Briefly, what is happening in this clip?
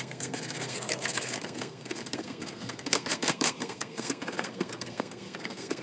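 Metal scraper blade scraping caked dirt and rust off the wire bars of an old fan guard, in short irregular strokes.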